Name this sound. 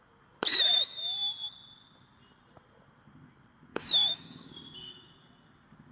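firework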